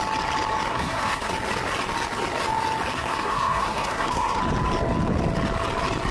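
CC204 diesel-electric locomotive engine running as the locomotive rolls slowly past, with a whine that jumps between a few fixed pitches: the odd engine sound this unit is known for. A low rumble swells about four and a half seconds in and again near the end.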